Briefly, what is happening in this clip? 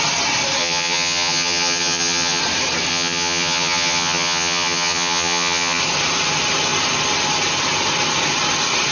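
Sawmill machinery running with a steady mechanical drone and hiss.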